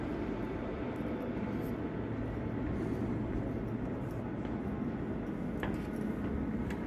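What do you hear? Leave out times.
Electric light-rail train (Stadtbahn car) pulling away along an underground platform.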